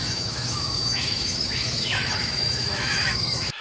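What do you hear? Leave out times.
Rainforest ambience.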